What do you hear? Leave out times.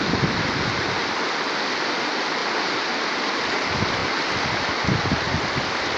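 Fast, shallow mountain river rushing over a stony bed: a steady hiss of water, with a few brief low thumps.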